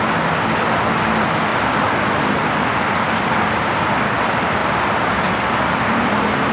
W 50th St, New York, NY, USA - Avenue of the Americas Fountain
Recording of Avenue of the Americas Fountain that features a small waterfall.
New York, United States, 23 August 2022, 17:23